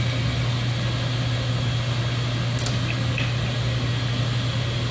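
Brown & Sharpe No. 1 cylindrical grinder running through dry spark-out passes: a steady low hum from the grinding wheel and drives, with a few faint light ticks about halfway through.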